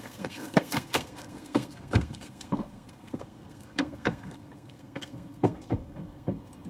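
Irregular sharp clicks and knocks as people board a minibus: hard-soled shoe steps on the pavement and hands knocking on the seats and door.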